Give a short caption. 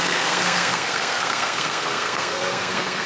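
Land Rover Defender 90 P300's 2.0-litre four-cylinder petrol engine pulling the SUV along a muddy forest track, with its tyres splashing and churning through mud and standing water.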